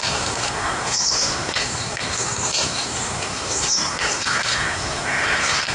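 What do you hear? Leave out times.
Concrete paving blocks knocking and clinking as they are lifted from a stack, while crows caw a few times and small birds chirp.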